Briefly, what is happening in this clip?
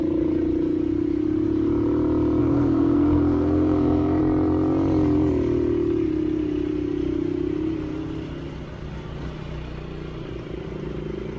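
Mini bike's Predator 212cc single-cylinder four-stroke engine running under throttle at a steady pitch.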